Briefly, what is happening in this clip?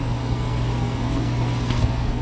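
Car engine idling with a steady low hum, heard from inside the car.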